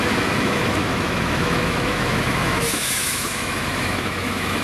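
City bus running as it drives past, with a short hiss of air from its brakes about three seconds in.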